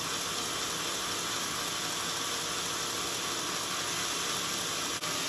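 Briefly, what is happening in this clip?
Band saw blade cutting lengthwise through a hard old coconut palm log: a steady rasping hiss of the blade in the wood, swelling and easing a little in loudness.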